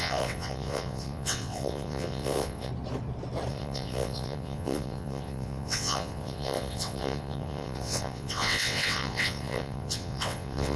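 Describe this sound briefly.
Close-miked biting and chewing of refrozen powdery snow ice: scattered sharp crunches throughout.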